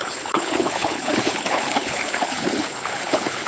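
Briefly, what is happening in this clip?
Shallow rocky river flowing steadily, with scattered knocks and splashes of things being moved at the water's edge and in the stream.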